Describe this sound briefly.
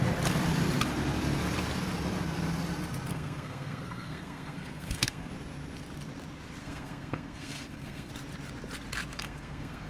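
Road traffic going past.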